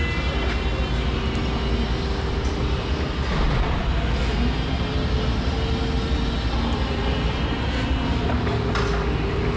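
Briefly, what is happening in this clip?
Bendi B30 48-volt electric forklift driving about, its drive motor whining and shifting in pitch over a steady low hum.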